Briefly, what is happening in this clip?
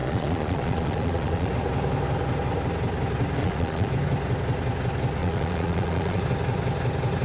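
TTZ LS100 tractor's diesel engine idling steadily, heard from inside the cab. The seller says the engine has been fully overhauled, with the turbocharger and injectors redone.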